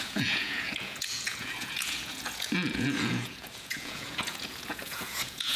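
Close-miked eating sounds: chewing and handling burgers in paper wrappers, with scattered clicks and crinkles throughout, and a brief hummed voice sound about three seconds in.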